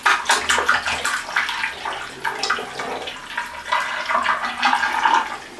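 Water poured from a large bottle through a funnel and tube into a PC water-cooling radiator, running in uneven spurts as the radiator fills.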